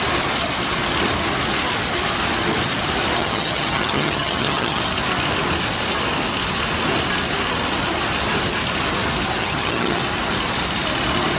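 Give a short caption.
Paper straw making machine running.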